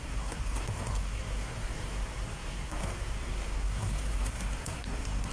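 Typing on a computer keyboard, in short bursts of keystrokes, with one sharper click near the end.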